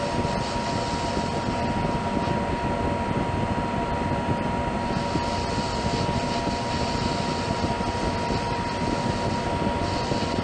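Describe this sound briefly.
Monarch 10EE lathe running steadily with a steady high whine, the chuck spinning while a single-point tool fed on the compound at 45 degrees takes light chamfer cuts on a metal part, the cutting hiss coming and going.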